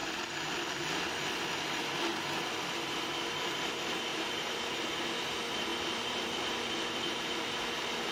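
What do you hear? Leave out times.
NutriBullet 900 Series blender's 900-watt motor running at full speed, blending fruit into a smoothie.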